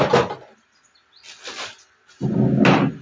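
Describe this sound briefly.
Handling noises from a spray gun in its plastic bag: several short bursts of rustling plastic and knocks.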